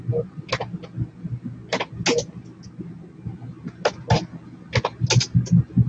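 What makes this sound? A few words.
clicking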